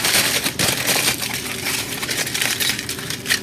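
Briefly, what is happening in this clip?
Aluminium foil being scrunched and crumpled by hand into a shape.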